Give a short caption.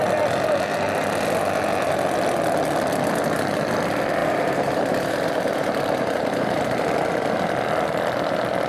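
C Racing Hydro's two-stroke racing outboard running at speed.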